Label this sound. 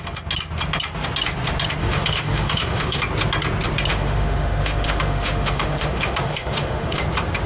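clicking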